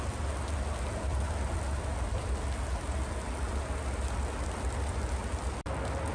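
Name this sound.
snowfall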